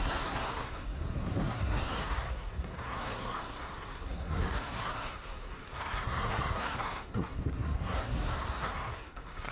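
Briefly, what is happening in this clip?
Skis scraping and hissing over packed snow in a rhythm of turns.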